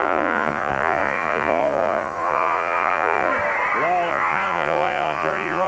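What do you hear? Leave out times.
A studio crowd shouting and screaming over one another, with several high, wavering cries rising and falling in pitch.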